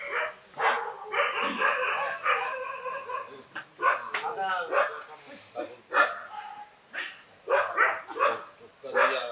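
A dog barking in short bursts again and again, mixed with men's voices.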